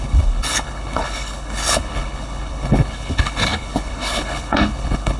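Paper rustling and sliding under cotton-gloved hands as a folded quick-start leaflet is handled and opened out, with a sharp crisp paper snap about four seconds in.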